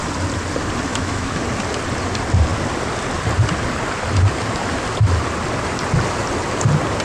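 Stream water rushing steadily, with a run of short low thumps about once a second through the middle and latter part.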